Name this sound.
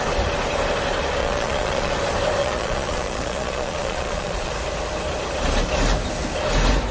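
truck engine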